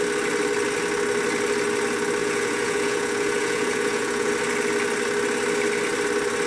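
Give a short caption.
A small motor running with a steady, unchanging hum and a strong fixed tone.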